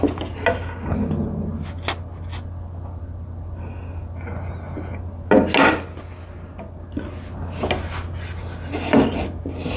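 Lengths of wooden picture-frame moulding handled on a workbench: scattered knocks, clicks and rubs as the mitered pieces are slid and pressed together at the corners, the loudest knocks about five and a half and eight and a half seconds in. A low steady hum lies underneath.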